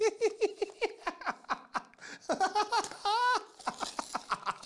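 A man laughing in a high-pitched giggle: rapid runs of short, squeaky bursts with pitch that rises and falls.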